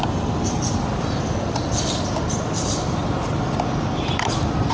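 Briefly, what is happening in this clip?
Steady low background rumble like distant traffic, with scattered soft clicks and plastic crinkles as soil is pressed down around seedlings in cut plastic bottles.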